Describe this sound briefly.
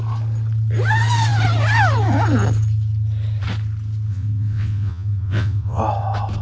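Footsteps crunching on a pine-needle forest floor under a steady low hum.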